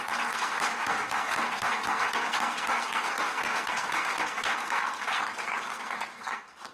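Audience applauding. One person's claps, close to the microphone, stand out at about four a second until about five seconds in, and then the applause dies away.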